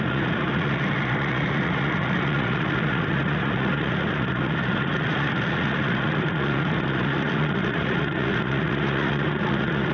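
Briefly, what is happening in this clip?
Cessna 172R's four-cylinder Lycoming engine and propeller droning steadily in flight, heard loud from inside the cabin.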